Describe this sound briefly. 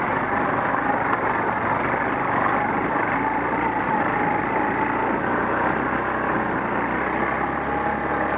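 Off-road trail motorcycle's engine running steadily while riding a rough dirt forest track.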